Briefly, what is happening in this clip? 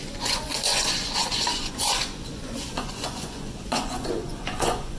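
Scissors cutting paper in a series of irregular snips, trimming a small piece of paper down to size.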